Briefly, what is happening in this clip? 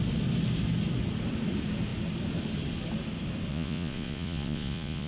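Lancashire & Yorkshire Railway 0-6-0 steam locomotive No. 957 moving off, its working steam noise fading steadily as it draws away.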